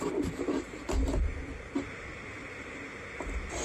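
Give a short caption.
Hard plastic Frankenstein trick-or-treat bucket being handled and turned over: soft rubs and light taps.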